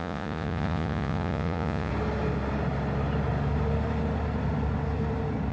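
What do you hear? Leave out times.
Kubota M6040 tractor's four-cylinder diesel engine running steadily under load while it works a rotary tiller through flooded paddy mud, with the wheels and tiller churning and splashing mud and water.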